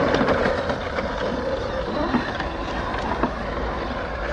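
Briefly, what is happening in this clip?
Traxxas X-Maxx RC truck's electric motor running with a steady whine as it pushes a reel mower through grass, the reel whirring as it cuts, with a few sharp clicks.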